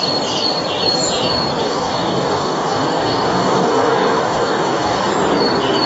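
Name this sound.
songbird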